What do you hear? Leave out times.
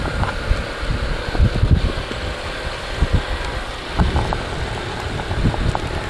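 Yamaha YBR 125 motorcycle riding along at an easy pace, its single-cylinder four-stroke engine running steadily, with wind buffeting the camera's microphone in irregular low thumps.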